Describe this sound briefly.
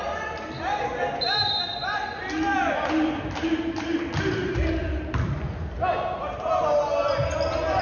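Indoor volleyball rally in a gymnasium: players and onlookers shouting and calling throughout, with the dull thuds of the ball being hit and bouncing on the hardwood floor.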